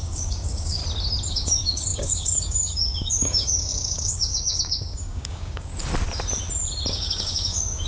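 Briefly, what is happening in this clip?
Several songbirds singing at once: chirps and quick trills of rapidly repeated notes, over a steady low rumble.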